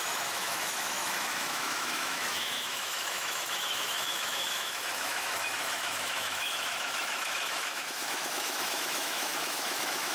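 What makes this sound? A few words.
sugarcane crusher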